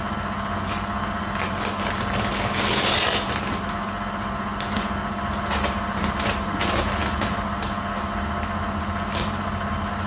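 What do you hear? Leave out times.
Masking tape being peeled off freshly painted bodywork.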